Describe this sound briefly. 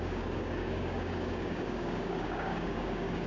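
Bobcat skid-steer loader's diesel engine running steadily while towing a tractor on a chain, with a few short clanks.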